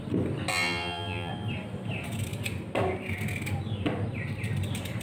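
Knife cutting raw green mango, with slices dropping into a stainless steel bowl: a few sharp clicks, the loudest, near the start, ringing like struck metal. Birds chirp in the background with short, repeated falling calls.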